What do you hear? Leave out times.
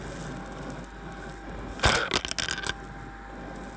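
Vacuum cleaner running with a steady whine while its crevice tool sucks clumps of fluff and small debris off a carpet, with continuous crackling as bits go up the wand.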